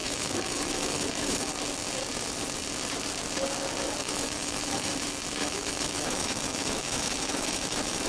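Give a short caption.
Robotic MIG welding arc crackling and sizzling steadily as the torch runs a bead around a steel end plate.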